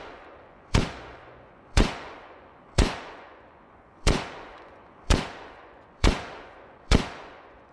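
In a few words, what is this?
rifle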